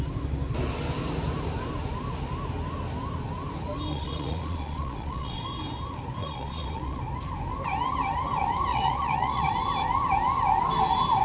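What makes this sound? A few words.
siren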